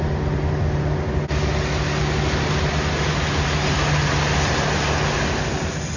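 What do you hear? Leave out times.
Heavy rain falling on flooded pavement and standing water, a steady hiss of drops.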